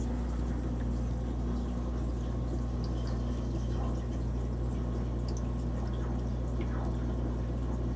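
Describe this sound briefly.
Aquarium filter running: steady trickling of water with a low steady hum and scattered small drips.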